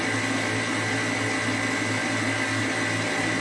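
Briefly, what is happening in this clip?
Electric stand mixer switched on.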